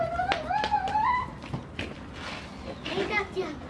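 A young child's high-pitched voice: one long call rising in pitch over the first second and a half, then shorter calls about three seconds in, with a few light knocks in between.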